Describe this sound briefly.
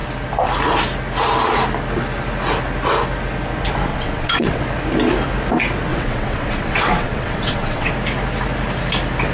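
Eating sounds at a meal of braised spicy chicken: sharp clicks of spoon and chopsticks against bowls and plates, with short chewing and smacking noises in between, over a steady low hum.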